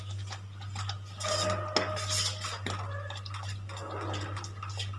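Steel spoon stirring thickening phirni in a steel pot, with light scrapes and faint clinks against the pot's sides, over a steady low hum.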